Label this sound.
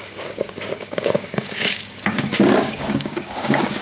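clinking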